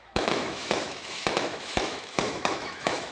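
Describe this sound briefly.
Aerial fireworks shells bursting in a rapid string of bangs with crackling between them.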